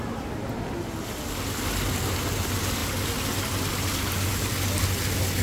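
Small fountain's water jets splashing into their basin: a steady rushing hiss that grows louder about one and a half seconds in, with a low steady hum underneath.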